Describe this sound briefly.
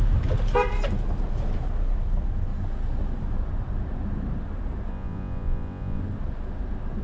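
Car driving on unplowed snow-covered streets: a steady low rumble of engine and tyres.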